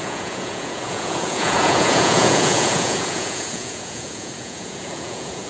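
Ocean surf washing ashore, a wave swelling louder about one and a half seconds in and then fading away.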